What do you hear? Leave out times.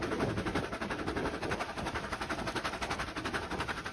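Narrow-gauge steam locomotive working along the line, heard from the footplate: a fast, steady run of exhaust beats with the running noise of the engine under way.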